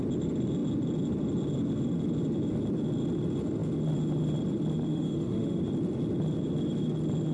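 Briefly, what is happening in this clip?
Cabin noise inside a Boeing 737-800 taxiing: a steady rumble from the CFM56-7B engines at low thrust and the airframe.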